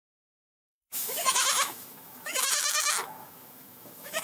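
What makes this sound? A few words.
goat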